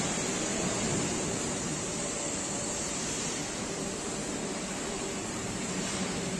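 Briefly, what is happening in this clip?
Steady industrial din of a scrap-metal smelter hall: a dense, even hiss with a faint machine hum underneath and no distinct crashes of falling metal.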